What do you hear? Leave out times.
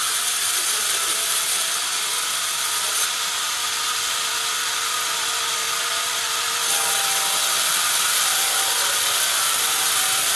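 Sawmill bandsaw running steadily as it slices thin boards from a squared timber.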